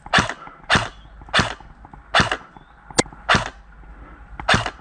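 Airsoft electric rifle (AEG) firing about eight single shots on semi-auto, spaced irregularly about half a second to a second apart.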